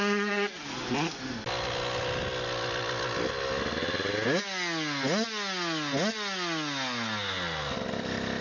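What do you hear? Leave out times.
Two-stroke dirt bike engine being ridden, its revs climbing and dropping over and over as it runs through the gears.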